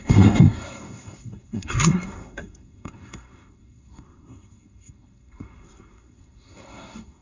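Handling noise from small repair work: a few short rubbing and scraping sounds of hands, wires and tools moving on a rubber work mat, the loudest about half a second in. Then near quiet while the soldering iron is held to the circuit board.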